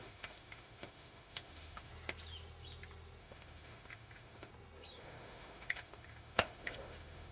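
Scattered small clicks and taps of a plastic quick-disconnect release tool being worked onto a metal fuel line at its push-lock fitting, over a faint steady low hum. The sharpest clicks come about one and a half seconds in and near the end.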